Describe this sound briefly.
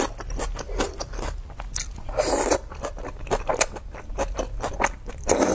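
Noodles in spicy sauce being slurped and chewed, with wet mouth clicks and crunchy bites of the celery and pickle slices. Several longer, louder slurps stand out against steady chewing.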